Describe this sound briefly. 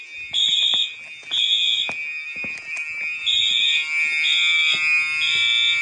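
Fire alarm horns sounding in the temporal code-3 pattern, three short high beeps and a pause over and over, with a steady alarm tone underneath. The system is in alarm from a pulled manual pull station.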